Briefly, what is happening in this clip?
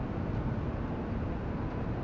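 John Deere tractor running steadily under load, heard from inside its cab, as it pulls a round baler working along a windrow of hay.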